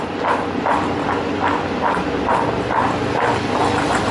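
Boiled chickpeas dusted with cornflour being tossed in a stainless steel bowl: the bowl is shaken in a steady rhythm and the chickpeas thud against the steel about two or three times a second as they are coated with cornflour.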